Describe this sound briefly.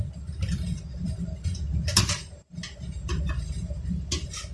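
Small clicks and knocks of hands handling a desktop motherboard and its Intel stock CPU cooler while fitting the cooler's fastenings.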